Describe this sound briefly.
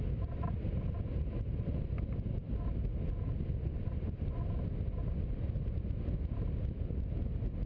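Airflow over the glider in flight, heard as a loud, steady rush of wind buffeting the glider-mounted camera's microphone.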